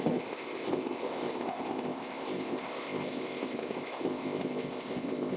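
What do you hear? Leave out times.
Jet airliner engine noise at an airport, a steady rush without speech.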